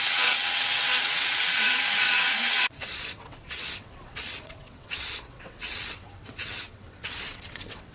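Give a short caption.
Angle grinder with a sanding disc running against the steel of a knife blade forged from a disc brake: a steady motor whine over a grinding hiss.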